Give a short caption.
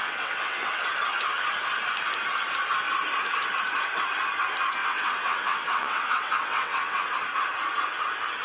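Model railway train running along the track: the locomotive's small electric motor whirring and the wheels rattling on the rails, steady throughout with fast, even clicking.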